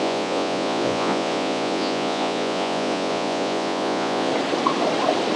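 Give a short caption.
Mountain stream water rushing steadily over rocks.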